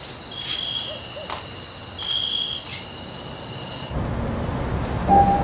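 Night ambience: a steady high insect chirring with a short high call heard twice. About three and a half seconds in it cuts abruptly to a louder low rumble, joined by a steady hum, like a distant engine.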